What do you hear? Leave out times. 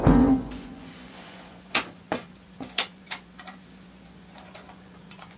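An aluminium mess tin being handled on a wooden tabletop: a scattering of light metal knocks and clinks.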